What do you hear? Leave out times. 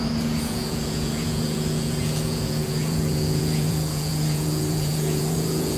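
Insects calling in a steady high buzz.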